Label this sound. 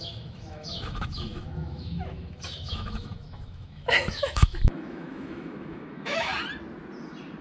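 bird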